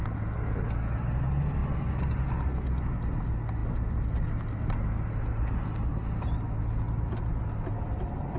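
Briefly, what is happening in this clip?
Vehicle engine heard from inside the cab while driving slowly.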